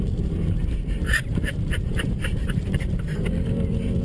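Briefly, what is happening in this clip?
Car engine and tyres on packed snow, heard from inside the cabin as a steady low rumble.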